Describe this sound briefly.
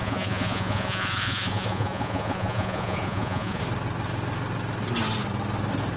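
Steady low engine drone, the running sound of a miniature toy tractor pulling a loaded trolley through mud.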